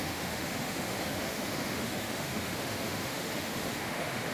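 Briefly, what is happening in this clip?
Water of the Japoré River rushing over rock ledges in shallow rapids.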